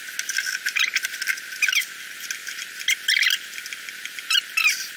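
Inflatable pump wedge being pumped up by its hand bulb, squeaking in short high chirps, some sliding in pitch, at irregular intervals as the bag swells under load. The squeaks are loudest about three seconds in.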